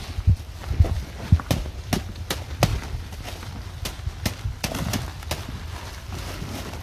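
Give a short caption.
Handling noise from bare-rooting avocado seedlings: scattered knocks, taps and crackling rustle as potting soil is shaken and knocked off the roots and the black plastic sleeves are pulled away, with footsteps on soil.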